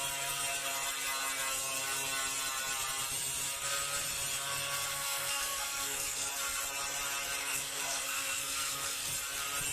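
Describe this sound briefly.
Car body repair work.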